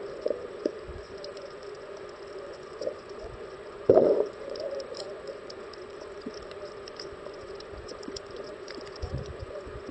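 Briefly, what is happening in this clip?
Muffled water sound picked up by an underwater camera while snorkeling.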